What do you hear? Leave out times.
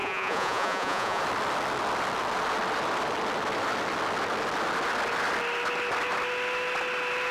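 A 9-inch FPV quadcopter's motors and propellers whining over rushing air.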